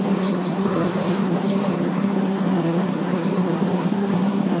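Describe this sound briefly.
Tokyu 8500 series electric train standing at the platform.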